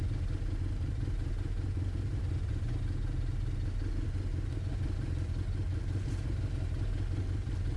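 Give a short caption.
Arctic Cat Wildcat Trail 700's single-cylinder engine running steadily at low speed as the side-by-side crawls along a rough dirt trail, heard from on board, with a deep, even engine note and no rises in revs.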